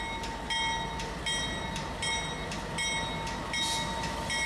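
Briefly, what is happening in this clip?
Pacific National NR class diesel-electric locomotive and The Overland's passenger carriages running: a steady engine sound with a steady high whine throughout, and a regular light clicking.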